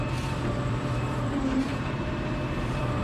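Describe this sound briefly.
Liebherr R976 crawler excavator's diesel engine running steadily under load, with the whine of its hydraulics as the bucket digs and lifts soil. A few short knocks from the bucket and attachment are heard along the way.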